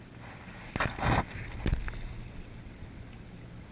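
Two sharp knocks a little under a second apart, the second much the louder, with a brief scuffing rush between them, like something striking the boat or camera mount.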